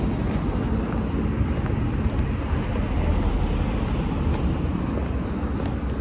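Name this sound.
traffic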